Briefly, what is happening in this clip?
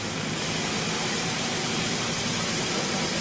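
Scania N230UB single-decker bus heard from on board: the diesel engine running quietly near idle with a few light clicks.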